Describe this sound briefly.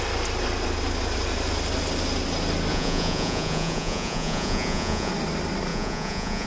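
Helicopter running loudly as it flies low and climbs away, a steady rotor and engine noise with a strong deep rumble.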